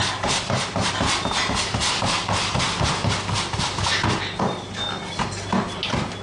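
Hands patting and pressing pizza dough out across a metal pizza pan: an uneven run of soft slaps and taps, with rubbing of palms over the dough between them.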